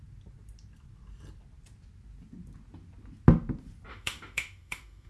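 A quiet pause, then four short sharp clicks over about a second and a half, the first with a low thump.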